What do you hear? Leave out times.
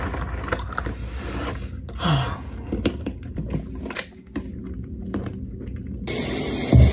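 A snack bag of honey roasted peanuts rustling and crinkling, and peanuts being crunched while eaten, in scattered irregular clicks.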